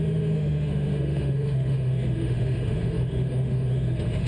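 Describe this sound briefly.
NASCAR stock car's V8 engine running loud inside the cockpit.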